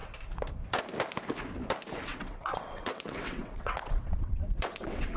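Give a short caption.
Gunfire from many shooters on a firing line at once.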